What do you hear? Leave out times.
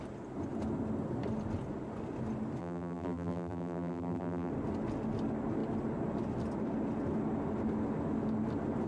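Steady road and engine noise inside a moving car's cabin, a low hum with tyre rumble under it, swelling slightly later on.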